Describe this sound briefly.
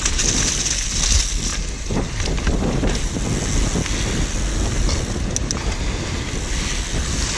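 Mountain bike riding downhill on a dry dirt trail: wind buffeting the microphone and tyre rumble, with frequent sharp rattles and knocks from the bike over bumps.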